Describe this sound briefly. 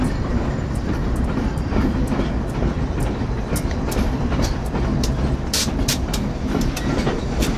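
Freight train rolling past, with a steady low rumble and steel wheels clicking over the rail joints.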